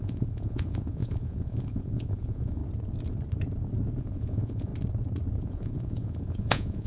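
Wood fire burning, with a steady low rush of flames and scattered crackles from the burning logs. One loud pop comes late on.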